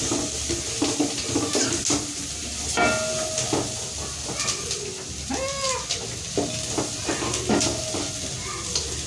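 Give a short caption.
Chopped beef tripe (matumbo) sizzling as it dry-fries in a pot. A wooden spoon stirs it, scraping and knocking against the pot in irregular strokes.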